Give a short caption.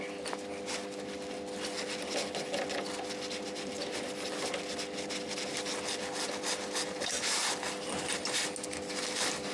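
Socket ratchet clicking in short runs with pauses as a Jubilee hose clip is tightened on a radiator hose.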